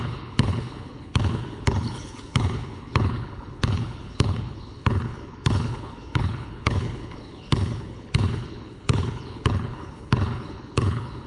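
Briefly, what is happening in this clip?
A basketball dribbled continuously on a concrete court: sharp bounces in a steady, even rhythm.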